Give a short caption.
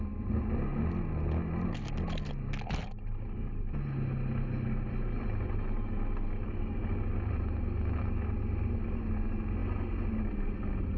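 Quad bike (ATV) engine running while being ridden off-road.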